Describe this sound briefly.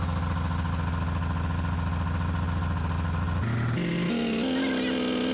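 Snowmobile engine being cranked in the cold.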